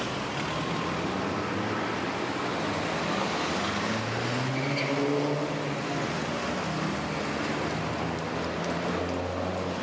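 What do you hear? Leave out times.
Busy city-square traffic with buses and trolleybuses passing, their motors giving a whine that rises and falls as they pull away and slow.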